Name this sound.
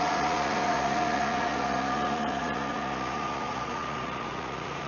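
generator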